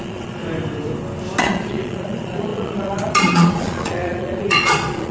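Metal ladle stirring in a metal cooking pot of thick curry, knocking and clinking against the pot's side: one sharp clink a bit under one and a half seconds in, then a cluster of clinks and scrapes in the second half.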